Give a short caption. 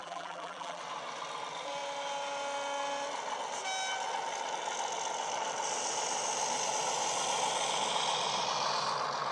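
Class 37 diesel locomotive sound from an ESU LokSound hifi DCC decoder, played through a model locomotive's small speaker: the English Electric engine running and getting steadily louder as the train approaches.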